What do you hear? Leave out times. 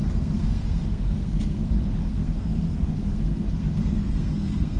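Steady low cabin rumble of a Boeing 737-800's CFM56 turbofan engines at low thrust on the ground, heard from inside the passenger cabin.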